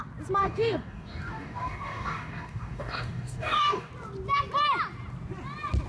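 Children shouting and calling out to each other during a soccer game, in several short bursts of high voices.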